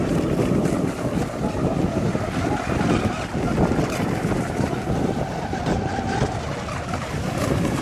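Wind buffeting the microphone, over the faint, steady whine of electric radio-controlled racing catamarans running out on the water.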